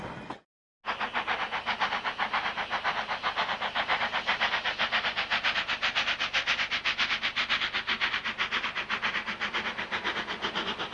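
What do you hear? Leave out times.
Steam locomotive working hard past the microphone with a loud exhaust beat.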